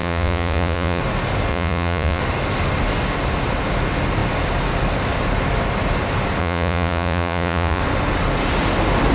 Coenhavenweg, Amsterdam, Nederland - Wasted Sound Bunge
Wasted sounds is a project where I am looking for sounds that won't be heard or that are considered as noise.
Noord-Holland, Nederland, 7 November 2019